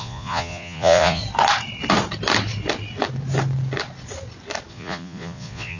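Close-miked chewing of a mouthful of makhana kheer with nuts: rapid, irregular crunching clicks. A brief low hum comes about three and a half seconds in.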